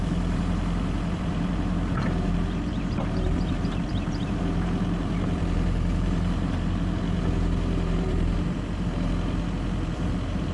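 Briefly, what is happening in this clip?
Tractor-loader-backhoe engine running steadily while the bucket digs a footing trench in clay, with a few sharp knocks from the digging, about four of them standing out over the hum.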